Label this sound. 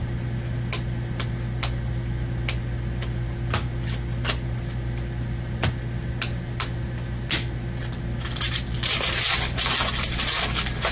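card pack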